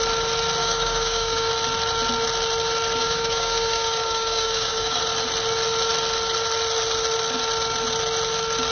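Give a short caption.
Small electric motor and gearbox of an RC cement mixer truck turning its drum: a steady whine at an even pitch.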